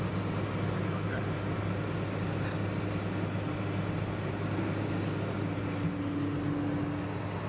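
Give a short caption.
Steady engine drone and road noise inside a Nissan Micra hatchback cruising at highway speed.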